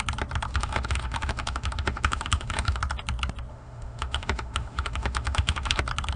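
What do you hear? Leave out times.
Fast typing on a 60% custom mechanical keyboard with lubed Gateron Yellow linear switches, PBT keycaps and an aluminium plate in a clear plastic case: a steady clatter of keystrokes.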